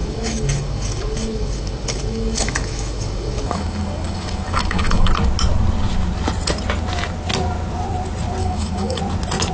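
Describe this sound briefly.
Steel scissors cutting up an old leather wallet: scattered sharp snips and clicks of the blades closing.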